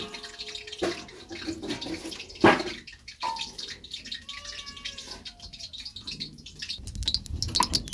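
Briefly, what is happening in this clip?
A metal slotted spoon scraping and clinking against a metal plate and wok as solid ghee is knocked into the hot pan, with a sizzle.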